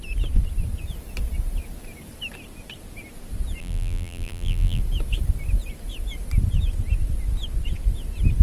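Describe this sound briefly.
Young chickens peeping over and over in short, high chirps, over a low rumble that swells and fades.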